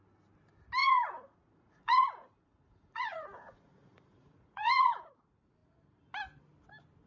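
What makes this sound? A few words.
puppy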